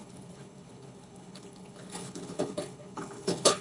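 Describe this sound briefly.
Spatula stirring a thick mixture simmering in a pan, with a steady soft bubbling and a few short scrapes of the spatula against the pan.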